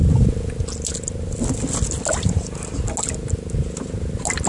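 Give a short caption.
A faint steady low hum with scattered short, sharp clicks and knocks.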